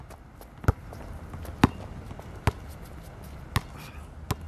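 Basketball bouncing on stone paving: five sharp, loud bounces about a second apart.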